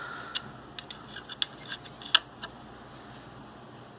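Rockit 99 delid tool's push screw being turned with a hex key against a Core i7-7700K's heat spreader, giving a few faint, irregular clicks and ticks, the sharpest about two seconds in, as the tool strains the lid's adhesive before it gives.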